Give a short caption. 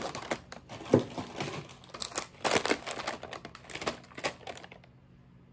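Food packaging being handled: plastic-wrapped instant noodle packs crinkling, and a series of sharp knocks as noodle cups and boxes are set down on a table.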